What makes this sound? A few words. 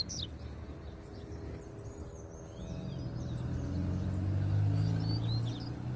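songbird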